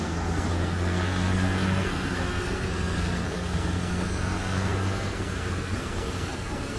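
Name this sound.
engine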